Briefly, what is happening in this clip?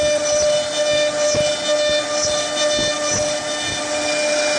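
CNC router spindle running with a steady high whine as its bit cuts into a wooden panel, over the rough, crackling noise of the cut.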